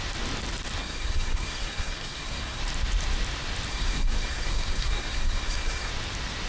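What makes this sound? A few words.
clicks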